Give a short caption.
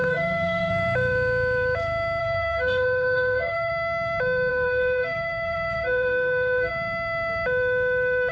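Railway level-crossing warning alarm sounding a steady two-tone signal.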